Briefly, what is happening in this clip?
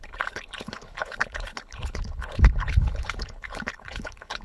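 A dog lapping water from a handheld collapsible bowl, a quick run of wet laps one after another.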